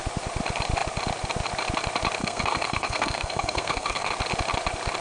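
Helicopter rotor beating in rapid, regular low pulses, heard faintly through a skid-mounted camera, with a wavering hiss above it.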